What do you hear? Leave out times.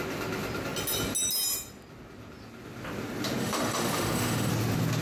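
Metal engine parts clinking and tapping as they are handled on the clutch side of a Bajaj Pulsar 150 engine.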